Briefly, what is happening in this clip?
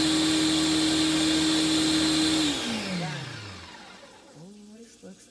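Countertop blender puréeing a green smoothie.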